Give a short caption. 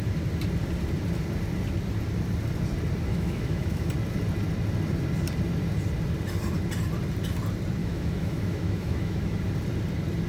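Steady low rumble inside the cabin of a Boeing 777-200ER on its landing approach, heard beside its GE90 engine: engine and airflow noise, with a faint steady high whine above it.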